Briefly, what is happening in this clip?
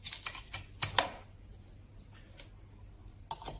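Sharp clicks and knocks of a sash cramp being handled: its sliding head moved along the bar and set against the edge of a glued-up wooden panel.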